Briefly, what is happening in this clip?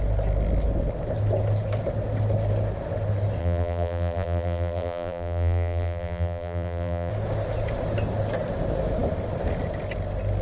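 Boat's twin outboard motors running steadily under way, a low rumble that swells and eases slightly, mixed with water wash. A few sharp clicks and knocks of gear on the boat stand out.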